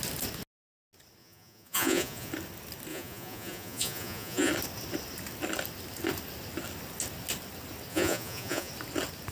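A person chewing crisp fried masala-coated peanuts. A loud crunch comes about one and a half seconds in, then irregular crunches roughly every half second until near the end. The crunching is the sign that the peanuts are fried fully crisp.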